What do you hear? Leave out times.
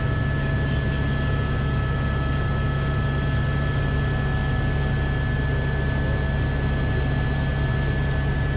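Helicopter engine and rotor noise: a loud, steady drone with a few constant whining tones above it.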